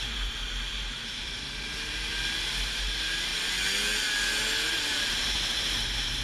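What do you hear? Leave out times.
Old Ski-Doo snowmobile's engine running steadily at speed.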